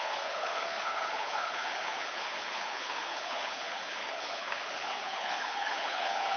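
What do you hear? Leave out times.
Concert-hall audience applauding after the duet, a dense spread of hand claps with voices calling out in the crowd.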